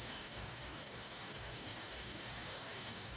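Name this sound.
breathing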